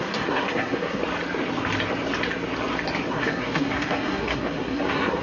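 Thick tomato purée boiling as it reduces in a pot, stirred with a wooden spoon: many sharp pops of bursting bubbles over a steady bubbling hiss.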